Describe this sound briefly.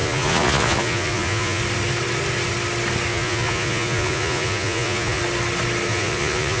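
Steady mechanical hum with a constant tone under an even hiss.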